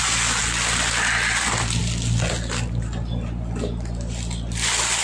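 Plastic bubble wrap crinkling and rustling as it is handled and pulled open, with a louder rustle about five seconds in.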